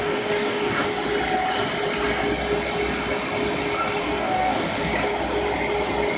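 HP wide-format inkjet printer running, its print-head carriage moving back and forth over the media. There is a steady hum and a faint sound that repeats about every three seconds.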